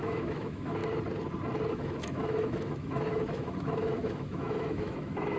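Machinery of a running flywheel generator rig, electric motor and flywheels turning: a steady low hum with an even throb about two and a half times a second.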